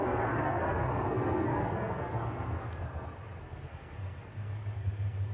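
An aircraft flying past, a loud rushing roar that swells in the first two seconds and then fades away, over a steady low rumble.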